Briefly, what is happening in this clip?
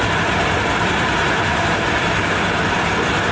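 Passenger train running steadily along the track, a constant loud rail and wheel noise heard from on board.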